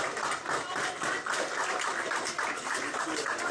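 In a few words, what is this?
applause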